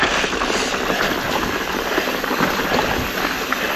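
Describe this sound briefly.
Mountain bike being ridden on a dirt trail.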